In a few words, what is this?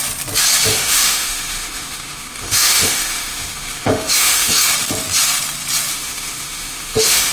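spatula stirring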